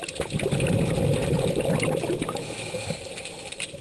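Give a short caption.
Scuba diver breathing through a regulator underwater.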